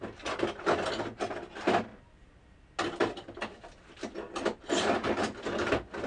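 Handling noise as computer network cards and their packaging are moved about: irregular rustling and clicking in two stretches, with a short pause about two seconds in.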